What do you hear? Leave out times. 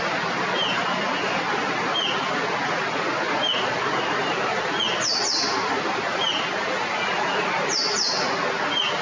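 A flycatcher calling.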